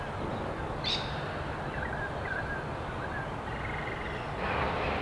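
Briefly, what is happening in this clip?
Outdoor ambience with several birds calling now and then from the trees.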